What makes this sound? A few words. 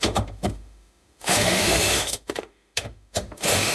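power tool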